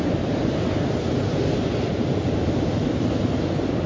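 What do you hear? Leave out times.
Strong wind rushing over the microphone with a steady, rough low drone beneath it.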